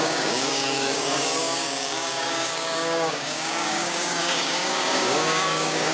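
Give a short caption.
Several minimoto racing bikes' small two-stroke engines buzzing as they lap, revving up and down with their overlapping pitches rising and falling.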